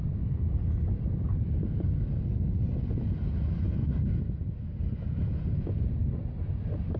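CSX freight train's diesel locomotives passing, followed by the rolling of its freight cars, with wind on the microphone.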